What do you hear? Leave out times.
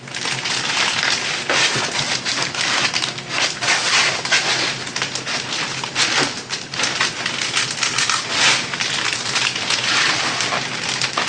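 Clear plastic bag crinkling and rustling steadily as a bagged 3D printer is handled and worked out of its foam packing.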